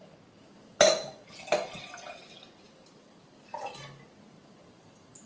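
White wine being poured from a bottle into a wine glass, the liquid running into the glass in two spells, in the middle and near the end. About half a second in there is a sharp click, then a smaller one.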